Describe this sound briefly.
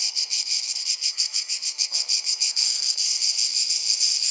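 A loud chorus of summer insects, a dense high-pitched buzzing that pulses rapidly and evenly and holds steady throughout.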